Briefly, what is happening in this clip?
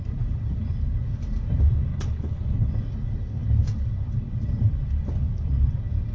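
Running noise heard inside a sleeping-car compartment of passenger coach OHANE 25 522: a steady low rumble from the train rolling on its TR217 bogies, with scattered sharp clicks at irregular intervals.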